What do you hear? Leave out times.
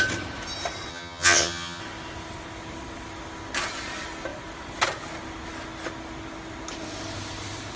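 WE67K 125-ton CNC hydraulic press brake idling with a steady hum, while a steel sheet is slid and set against its back gauge and die, giving scattered clanks and taps.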